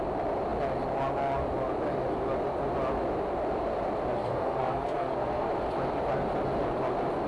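SEPTA Broad Street Line subway car running, heard from inside the car: a loud, steady roar of the train in motion, with a few faint clicks scattered through it.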